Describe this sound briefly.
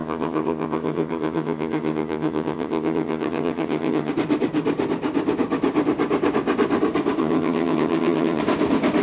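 Steam locomotive working on a heritage railway.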